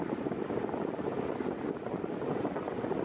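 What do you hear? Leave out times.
Mondial 40 cm eight-blade fan running steadily at medium speed, a constant rush of air from the blades.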